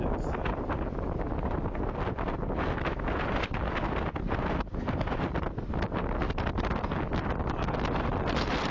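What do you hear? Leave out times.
Wind buffeting the microphone on the open deck of a cruise ship under way: a steady, heavy rush with most of its weight low down.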